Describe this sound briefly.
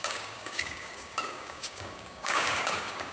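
Badminton shuttlecock struck back and forth with rackets in a fast doubles rally: about six sharp hits at uneven intervals.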